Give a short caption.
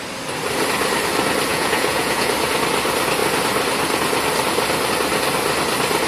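Wire harness braiding machine running, braiding sleeving over a harness, with a steady even rattle.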